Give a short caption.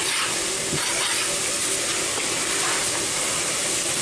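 Knife slicing through raw beef on a plastic cutting board: a few short scraping strokes over a steady background hiss.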